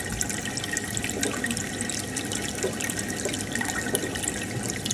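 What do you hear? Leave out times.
Aquarium water bubbling steadily, with a constant fizz and crackle of small bursting bubbles from the tank's air bubbler and filter.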